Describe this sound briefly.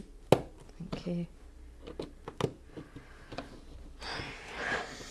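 LEGO bricks clicking together and plastic pieces being handled, with sharp clicks scattered through.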